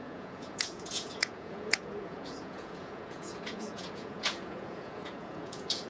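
Wrapping paper crackling and rustling as a book is unwrapped, in scattered sharp crinkles over a low room hum. The sound cuts off abruptly near the end.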